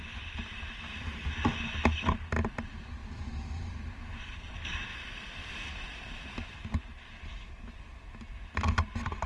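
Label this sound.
wind noise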